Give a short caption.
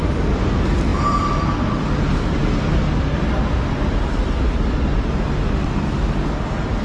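Busy railway station concourse ambience.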